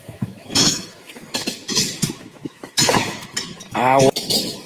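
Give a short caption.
Stunt scooters clattering on skatepark ramps and concrete: a string of sharp, irregular knocks and metallic clanks as riders land and their decks and wheels hit the surface.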